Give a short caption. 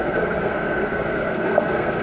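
Steady muffled underwater noise in a swimming pool, picked up by a submerged camera.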